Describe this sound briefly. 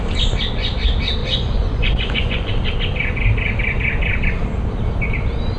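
Outdoor birds chirping and trilling on and off, several short calls and rapid chattering runs, over a steady low background noise.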